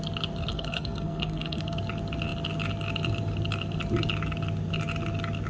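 Espresso machine pump humming steadily while a shot runs from a bottomless portafilter, the espresso stream trickling into a glass pitcher with a constant fine crackle.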